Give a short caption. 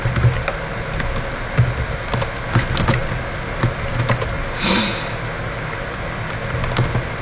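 Computer keyboard typing.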